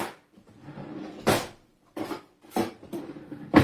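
Sharp knocks of a kitchen knife against a wooden cutting board and countertop, five in about four seconds, with a rustle between the first two.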